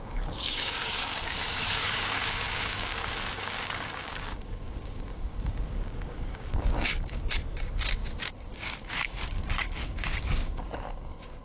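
Egg frying in a hot cast iron skillet: a loud, steady sizzle that cuts off abruptly about four and a half seconds in, then a run of sharp crackling pops from the hot fat.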